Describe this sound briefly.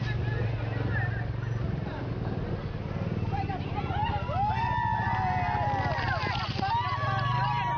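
A vehicle engine running steadily in road traffic.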